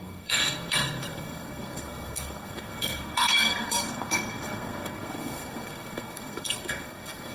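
Metal spoons and forks clinking and scraping against ceramic plates and serving dishes as food is scooped up to eat, in scattered single clinks with a louder cluster about three seconds in.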